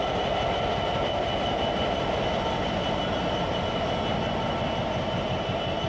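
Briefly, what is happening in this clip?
British Rail Class 66 diesel locomotive passing close by with a freight train: its EMD two-stroke V12 engine runs steadily, with a fast low pulse under the wheels rolling on the rails.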